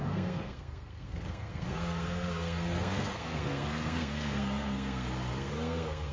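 Dirt bike engine revving in surges as it climbs a muddy rutted slope, its pitch swooping up and down at first, easing off about half a second in, then held on the throttle with a wavering pitch.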